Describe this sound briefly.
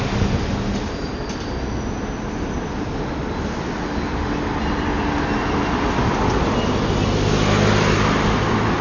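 Large city buses, among them an articulated rapid-transit bus, driving in street traffic.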